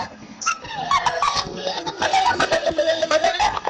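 Dog whining at a squirrel in high, warbling squeals that slide up and down in pitch, mixed with rapid clicking: an excited, dolphin-like chatter. It dips briefly in the first second, then keeps going almost to the end.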